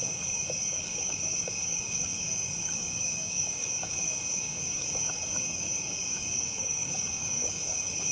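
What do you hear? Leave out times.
Steady night chorus of crickets and other insects, a continuous high-pitched drone in several layered bands.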